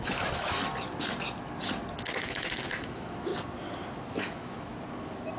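Shallow pool water splashing under a dachshund's paws as it wades across a pool's sun ledge and climbs out: a string of separate splashes, with a quick patter of about ten a second around two seconds in.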